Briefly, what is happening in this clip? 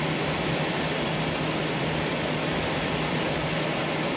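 Steady, loud mechanical drone with a constant low hum under a hiss, from aircraft or ground machinery running on the airport apron.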